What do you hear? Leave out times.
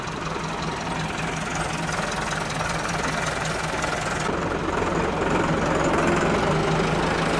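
An engine running steadily with a low hum, with voices in the background.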